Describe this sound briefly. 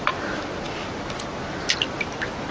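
A cat moving in shallow bathwater: about eight short, faint splashes and drips at irregular intervals.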